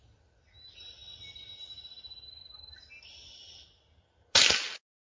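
A single sharp shot from a Rossi RS22 semi-automatic .22 LR rifle firing Remington Thunderbolt 40-grain round nose, about four and a half seconds in.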